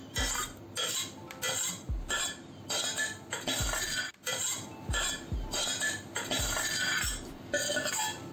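A metal spoon scrapes thick fried masala out of a steel pan into a steel pot of chicken pieces, then stirs it in. Short strokes of metal scraping and clinking on metal come one or two a second, with a few low thuds, and grow fainter near the end.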